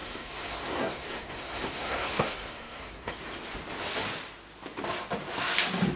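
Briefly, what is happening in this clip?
Nylon puffer jacket rustling as it is put on.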